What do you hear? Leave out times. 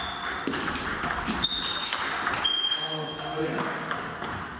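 Table tennis ball struck back and forth in rallies: a quick run of sharp pings and clicks off the bats and the table, with a short pause between points.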